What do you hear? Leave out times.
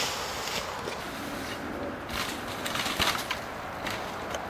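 Mountain bike rolling down a dirt trail strewn with dry leaves: a steady crunch and rustle from the tyres, with scattered sharp knocks and clatters as the bike hits bumps.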